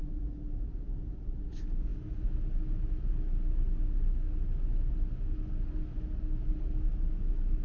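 Steady low rumble of a ferry's engines heard inside the ship, with a faint steady hum over it and a single brief click about a second in.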